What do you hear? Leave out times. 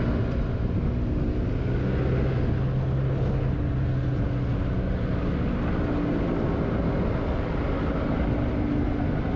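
Four-wheel-drive vehicle being driven on a soft sand track: the engine runs with its revs changing up and down, over a dense rumble of tyre and wind noise.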